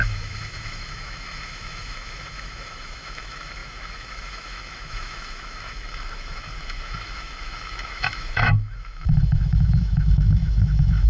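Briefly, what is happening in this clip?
Skis sliding on groomed snow under a low wind rumble on the camera's microphone.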